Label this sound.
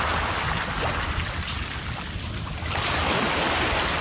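wind and surf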